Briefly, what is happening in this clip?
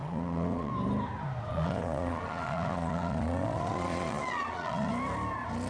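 LS2 V8 engine of a BMW E46 M3 drift car revving up and down over and over, with the rear tyres squealing and skidding as it slides through drifts.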